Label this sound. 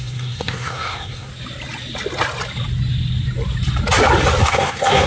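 water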